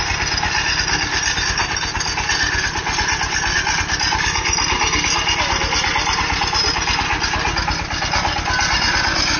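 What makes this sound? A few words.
engine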